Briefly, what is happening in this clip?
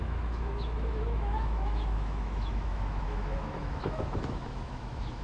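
A motor vehicle drives past.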